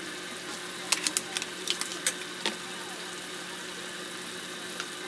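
A spoon clinking and scraping against an aluminium wok of simmering chicken adobo, several short sharp clicks from about one to two and a half seconds in, over a steady low hum.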